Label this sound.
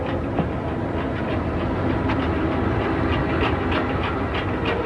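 machine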